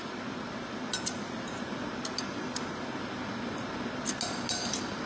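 A metal spoon clinking and scraping against a ceramic rooster-pattern bowl, about ten light clinks at uneven intervals, over steady room noise.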